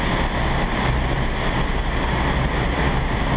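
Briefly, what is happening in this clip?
Steady rush of high-speed air in an indoor skydiving vertical wind tunnel's flight chamber while flyers are in the airflow, with a low hum underneath.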